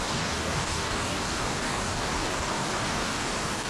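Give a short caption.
Steady rush of a shallow mountain stream running over mossy boulders, with the waterfall further ahead, an even hiss of water without let-up.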